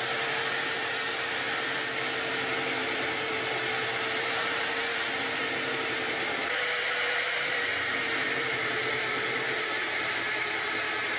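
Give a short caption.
Corded electric drill driving a homemade disc sander.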